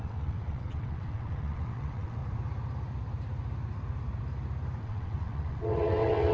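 A steady low rumble, then about six seconds in a freight locomotive's K5LA five-chime air horn starts blowing: a loud chord of several held notes.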